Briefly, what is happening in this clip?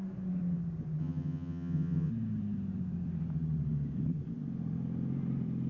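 Sport motorcycle engine approaching up a bend.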